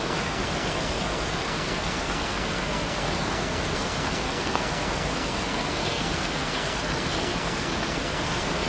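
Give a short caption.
Steady, even rain hiss with no breaks.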